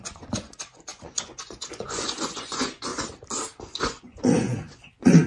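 Close-up eating sounds of a man working through a braised sheep's head by hand: rapid wet lip smacks and chewing clicks, a stretch of sucking and slurping as he sucks sauce and meat off his fingers, and two short throaty noises near the end.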